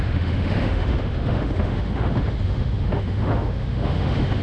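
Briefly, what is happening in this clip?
Adventure motorcycle engine running steadily as the bike rides a loose gravel trail, with wind rushing over the on-board microphone.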